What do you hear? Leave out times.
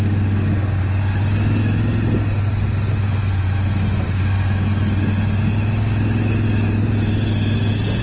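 ATV engine running at a nearly constant pitch, with only small shifts in engine note for the whole stretch.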